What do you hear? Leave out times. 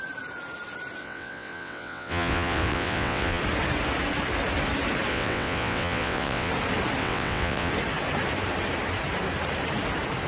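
A siren wails faintly, its single tone slowly rising and falling.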